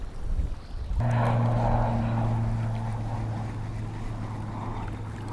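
Baitcasting reel cranked at a steady pace to retrieve a lure after the cast. A low, even gear whir comes in about half a second in and holds until the end, with faint clicks near the end.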